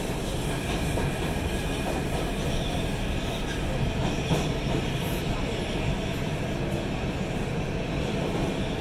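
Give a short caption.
New York City subway trains running at speed side by side on parallel tracks, heard from inside one car.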